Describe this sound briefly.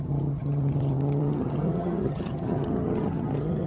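Stage 3 big-turbo MK7 VW Golf R's turbocharged 2.0-litre four-cylinder heard from inside the cabin, accelerating hard with its pitch climbing.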